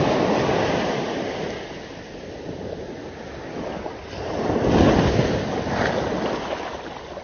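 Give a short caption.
Sea waves breaking on the shore.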